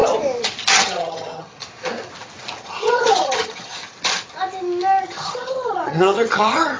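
A young child's voice: wordless babbling and exclamations in several short bursts, with a couple of sharp clicks or knocks, the loudest about half a second in.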